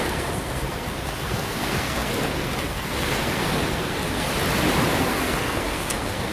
湖井頭, Lieyu Township - At the beach
At the beach, Sound of the waves, Birds singing
Zoom H2n MS +XY